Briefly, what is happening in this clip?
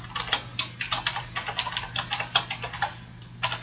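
Computer keyboard typing: quick runs of keystroke clicks broken by short pauses.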